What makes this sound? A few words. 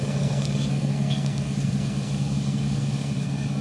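machine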